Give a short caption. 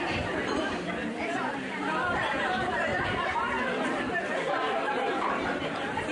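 Many people talking at once: a steady hubbub of overlapping conversation from a seated crowd, with no single voice standing out.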